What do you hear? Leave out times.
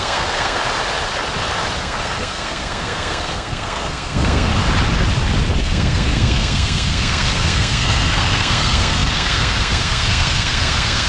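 Wind buffeting the microphone while skiing downhill, over a steady hiss of skis sliding on snow.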